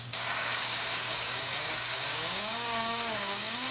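Compressed air hissing loudly and steadily as an air tool spins a turbocharger turbine shaft, with a short cut-out just after the start. About two seconds in, a whine from the spinning tool comes in and rises, dips and rises again in pitch while a rag with metal polish is pressed against the shaft.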